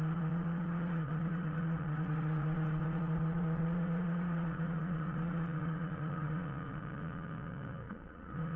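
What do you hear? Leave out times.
Yamaha motorcycle engine, heard from onboard, running steadily under light throttle with its pitch slowly easing down.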